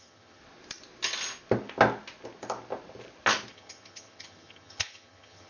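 Four-pin Zenith 38 brass padlock being picked open: one sharp metallic click right at the start as the lock gives, then a run of irregular metal clicks, a short rattle and knocks as the freed shackle is worked and the padlock is handled and set down on a wooden table.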